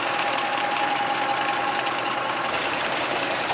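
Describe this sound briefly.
Fiat 640 tractor's four-cylinder diesel engine running steadily at low speed, driving a tube-well pump through its PTO shaft and belt pulley, with a thin steady whine over the engine noise.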